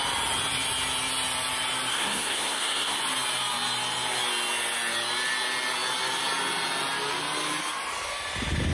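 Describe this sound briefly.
Milwaukee angle grinder with an abrasive cutoff wheel cutting through steel angle iron: a loud, steady whine with the rasp of the wheel in the metal.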